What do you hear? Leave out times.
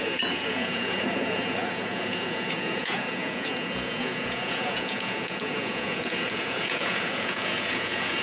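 A coal forge fire crackling, with scattered small clicks and rattles of coal being shifted around the iron as it is heated, over a steady hiss.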